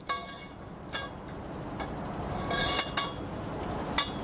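A handful of metallic clinks, each ringing briefly, from the steel pipe extension and wrench shifting on the hub nut and jack stand as weight is put on the bar to break loose an overtightened trailer hub nut, over a steady hiss that slowly grows louder.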